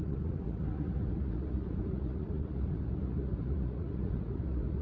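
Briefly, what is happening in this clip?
Laser welding machine running: a steady low hum and whir with a thin high-pitched whine above it.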